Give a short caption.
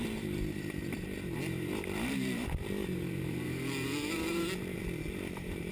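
Suzuki LT-R450 quad's single-cylinder four-stroke engine running under way on a dirt track, its revs rising and falling with the throttle.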